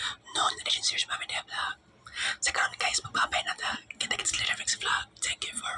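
A man speaking in a whisper, his words unclear, in short phrases with brief pauses.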